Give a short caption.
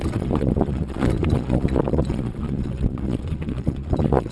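Mountain bike and its mounted camera jolting over a rough, stony dirt trail: dense, irregular clattering and knocking over a steady low rumble.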